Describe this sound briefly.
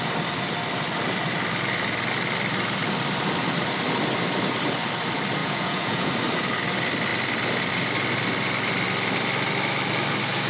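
Yamaha V-MAX 1200's V4 engine running steadily at low revs while riding, under a dense rush of wind and road noise on the onboard microphone.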